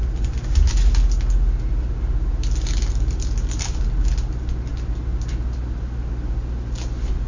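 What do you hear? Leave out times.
Clear plastic bag crinkling and rustling as a PSA-graded card slab is slid out of it, with scattered light hard-plastic clicks as the slab is handled and stood up, over a steady low hum.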